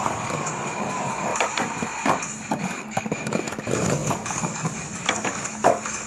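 Skateboard rolling on a concrete sidewalk, with repeated sharp clacks and knocks of the board, the loudest about five and a half seconds in.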